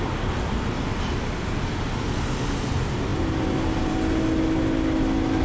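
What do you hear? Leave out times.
Steady low rumbling background noise, like a fan or air handling running.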